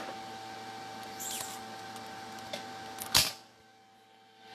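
Handling noise as the recording phone is picked up and moved: a few light knocks and one sharp knock about three and a half seconds in, over a steady hum.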